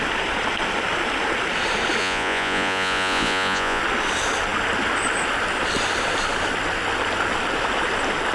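Small trout creek flowing, a faint, steady rush of water.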